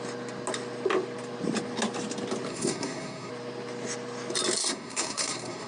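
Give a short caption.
Hands routing cables through a steel PC case.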